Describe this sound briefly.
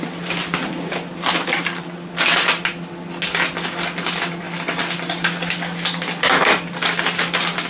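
Plastic packet crinkling and a run of light clicks and clatters as dried kombu knots are handled and dropped into a ceramic bowl.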